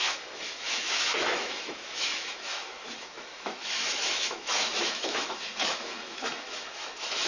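Forearms and hands rubbing and slapping against each other in a Wing Chun chi sao (sticky hands) drill, with shuffling feet and clothing rustle. Irregular soft contacts throughout, with sharper hits a little under one and a half seconds in and about four and a half seconds in.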